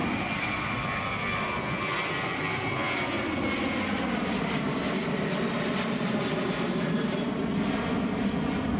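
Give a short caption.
Boeing 737 airliner's twin jet engines at takeoff thrust as it climbs out after takeoff.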